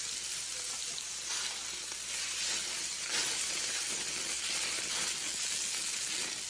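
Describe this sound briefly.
Burger patties sizzling on a hot grill grate: a steady hiss with fat crackling and popping irregularly.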